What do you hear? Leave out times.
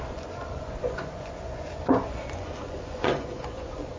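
Metal clinking and knocking from a spanner and a just-removed diesel fuel injector being handled, in four separate knocks.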